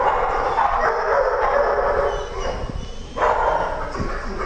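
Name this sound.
dogs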